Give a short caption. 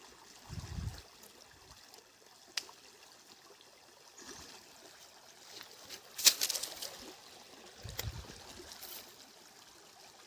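Shallow stream trickling steadily, with a few sharp cuts as a machete blade slices into a firm green elephant apple (chalta).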